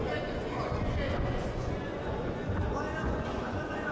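Dull thuds of boxers' feet stepping and shuffling on the ring canvas during a bout, with a sharper knock about one and a half seconds in, under shouting voices from ringside.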